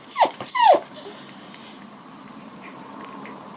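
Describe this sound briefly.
Young puppy whimpering in a string of short squeaks that fall in pitch.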